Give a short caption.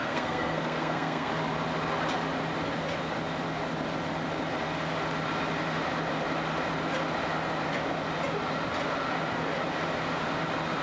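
JR Kyushu 813 series (200 subseries) electric train heard from inside the car while running at a steady pace: an even rumble with a constant low hum and a few faint clicks of the wheels over rail joints.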